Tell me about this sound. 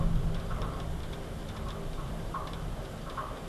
Soundscapes > Nature
Light rain recorded early in the morning at 5am. Rain is falling on the balcony, which is metallic and produces some interesting sound variations Recorded with Tascam Portacapture X6